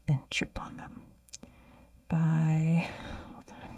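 A woman's soft, near-whispered voice, with a drawn-out syllable on one steady pitch about two and a half seconds in.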